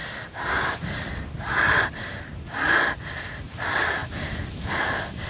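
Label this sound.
breathing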